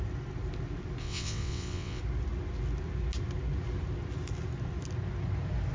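Red-footed tortoises biting into kale leaves: a handful of short, crisp snaps as the leaves tear, the loudest about halfway through, over a low steady rumble.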